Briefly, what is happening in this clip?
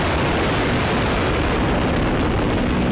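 Honda CB500F's parallel-twin engine running under way, nearly buried in heavy wind rush on the microphone.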